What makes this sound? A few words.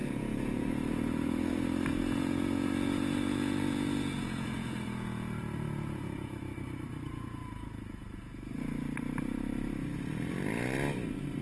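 motorcycle engine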